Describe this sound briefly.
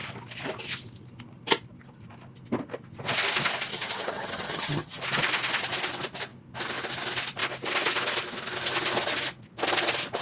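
Dishes and plastic basins knocking and clattering as they are washed by hand in water.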